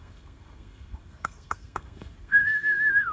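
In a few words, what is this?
whistling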